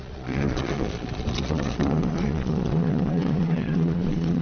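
Rear-loader garbage truck's diesel engine running with a steady low hum, mixed with the clatter and rumble of a wheeled plastic trash cart being grabbed and handled. The hum swells about halfway through.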